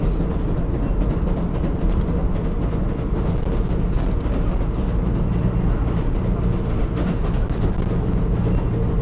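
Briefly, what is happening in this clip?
Interior of an R188 subway car running at speed: a steady, loud rumble of wheels on the rails, with scattered faint clicks from the track.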